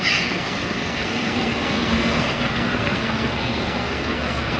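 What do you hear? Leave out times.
Riverside outdoor ambience: a steady low engine hum that fades in and out over a background wash of noise.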